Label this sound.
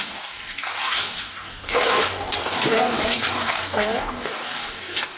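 wading footsteps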